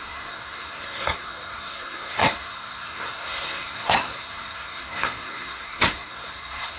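Hand patting and smoothing thin sheets of rolled noodle dough laid one on top of another on a wooden board: about seven soft pats and swishes, the two loudest about a third and a little over halfway through.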